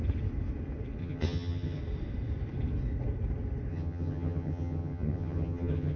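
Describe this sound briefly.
Steady low rumble of a passenger train running along the track, heard from inside the carriage.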